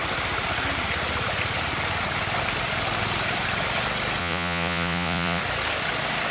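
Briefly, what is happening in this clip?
Water rushing steadily as it swirls down into a large whirlpool, an even rush of noise.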